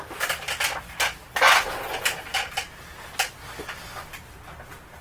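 A chrome toaster being handled and wiped with a cloth on a workbench: irregular clicks and knocks of metal, with a few short rubbing swishes, mostly in the first three seconds or so.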